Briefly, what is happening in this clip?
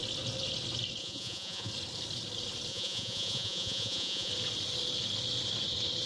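Salted mackerel frying in hot oil in a wok.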